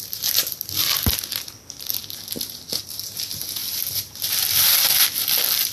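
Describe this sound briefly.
Cardboard box and packaging being handled and pulled open by hand.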